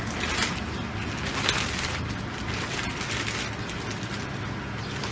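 Clear plastic wrapping crinkling and rustling in irregular bursts as a paddle board hand pump and its hose are pulled out of it, with one sharp crackle a little over a second in.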